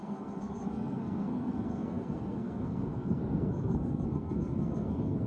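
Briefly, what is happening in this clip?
Distant Boeing 737-900 jet airliner on approach with gear down, its CFM56 engines heard as a steady low rumble with no distinct whine.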